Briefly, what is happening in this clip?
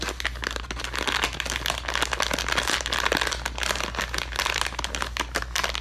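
Clear plastic bag of glitter foam letters crinkling as it is squeezed and rubbed between the hands: a dense, continuous run of crackles.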